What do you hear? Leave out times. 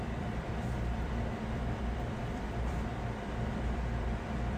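Steady low rumble and hum of fast-food kitchen machinery, with a few faint clicks.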